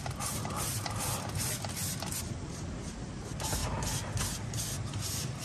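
A spray gun hissing in short repeated bursts as it sprays lanolin underseal onto the underside of a Land Rover Defender.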